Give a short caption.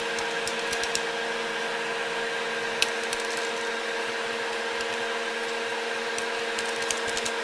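Scattered light clicks and taps of hands handling and fitting laptop parts, a display panel and internal components, over a steady hum with several held tones.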